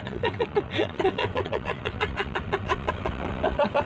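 Two men laughing hard together in rapid, loud bursts of ha-ha-ha.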